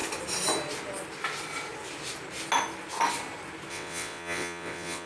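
A metal spoon stirs and scrapes dry barnyard millet and moong dal in a hot aluminium pressure cooker. The scraping is faint, with a few sharp clinks against the pot, the loudest two close together about three seconds in.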